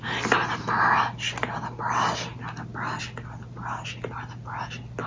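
A woman whispering softly in short phrases, over a faint steady hum.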